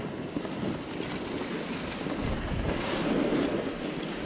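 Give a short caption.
Wind rushing over the microphone while skiing downhill, mixed with the swishing scrape of skis on packed snow, swelling and easing as the turns come.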